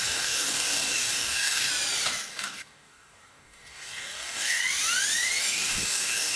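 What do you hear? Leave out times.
Walkera Dragonfly 4 RC helicopter's electric motor and rotors whining at a steady high pitch.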